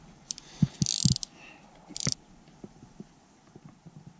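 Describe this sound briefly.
Close handling noise of fly-fishing gear, with scattered soft knocks and clicks as a fly reel and jig are turned in the hands.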